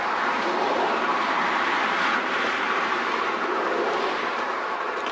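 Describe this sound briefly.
A passing vehicle.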